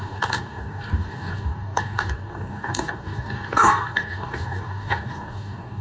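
Shiba inu puppy giving a single short bark about 3.5 s in, a warning bark at a lint roller it is half afraid of. A few faint clicks sound before and after it.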